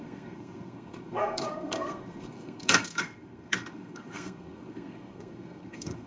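A few scattered clinks and knocks of kitchen utensils and a jar being handled and set down, over a low steady hum.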